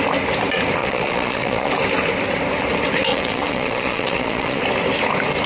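Pot of chicken in coconut milk simmering with a faint, steady bubbling. A few small clicks and pops come as a plastic spatula prods the meat.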